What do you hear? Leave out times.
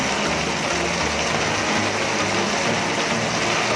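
Okra, tomato and onion masala simmering in a frying pan, a steady sizzling hiss.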